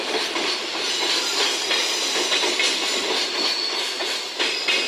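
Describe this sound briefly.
Freight train of Koki container flatcars hauled by an EF64 electric locomotive rolling past: a steady rumble of steel wheels on the rails, with clicks as the wheels cross the rail joints.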